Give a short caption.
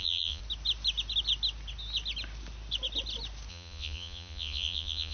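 Young chicks peeping.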